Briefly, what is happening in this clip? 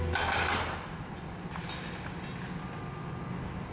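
Demolition excavator's diesel engine running steadily while concrete and debris break and fall.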